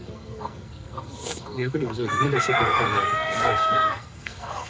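A rooster crowing once: one long call of about two seconds, starting about two seconds in and breaking off sharply.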